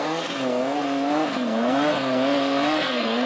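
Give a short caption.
Turbocharged BMW E34 528's M50B28 inline-six doing a burnout: it idles for a moment.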